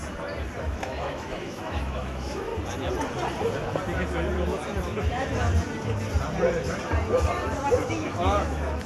Karakolhane, Kadıköy, İstanbul, Turkey - 920b Walk on Kadıköy
Binaural recording of a walk on the "calm" part of Kadıköy.
Binaural recording made with DPA 4560 on a Tascam DR 100 MK III.
İstanbul, Marmara Bölgesi, Türkiye